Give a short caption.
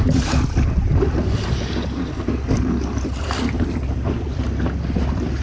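Wind buffeting the microphone aboard a small fishing boat at sea, over a steady low rumble and water sloshing, with many scattered sharp knocks and clicks.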